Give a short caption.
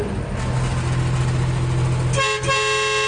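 M35A2 army truck's multifuel diesel engine running, heard from inside the cab.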